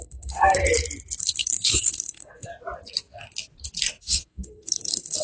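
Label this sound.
foil wrapper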